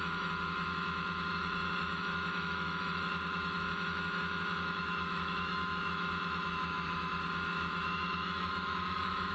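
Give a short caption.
DJI Phantom quadcopter's electric motors and propellers whirring steadily, heard close up from the camera mounted on the drone.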